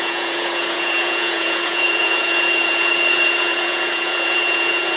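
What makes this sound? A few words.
air pump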